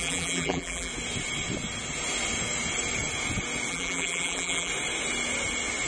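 Oil pyrolysis machine running: a steady mechanical noise with a constant high whine. There are a few low buffets about a half, one and a half and three and a half seconds in.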